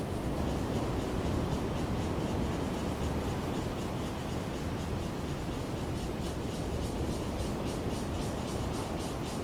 Donghe Township, Taitung County - In the woods
In the woods, Cicadas sound, Sound of the waves, Very hot weather
Zoom H2n MS+ XY